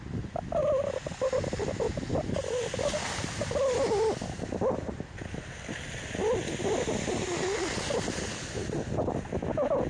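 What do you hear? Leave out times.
Slushy, partly frozen sea water washing in at the shore, with wind noise on the microphone. The sound swells and fades, and a wavering higher sound comes and goes over it.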